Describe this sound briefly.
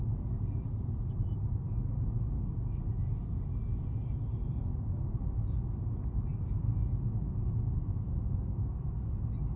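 Steady low road and engine rumble inside a moving car's cabin at cruising speed.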